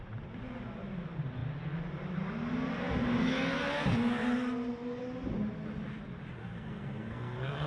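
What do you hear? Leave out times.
Rally car engine revving hard through the gears, its pitch climbing and dropping again and again as the car accelerates and brakes around the stage, with a couple of sharp cracks along the way.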